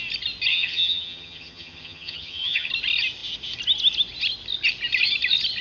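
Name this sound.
bird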